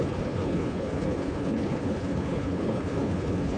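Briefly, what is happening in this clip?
Steady running noise inside the passenger cabin of a moving 485-series electric train: a low rumble of wheels on rail with a steady low hum underneath.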